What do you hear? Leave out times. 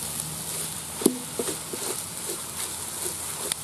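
A spoon stirs and mashes grated manioc in a large aluminium pot. Irregular knocks and scrapes of the spoon against the pot, about a dozen, are the loudest sounds.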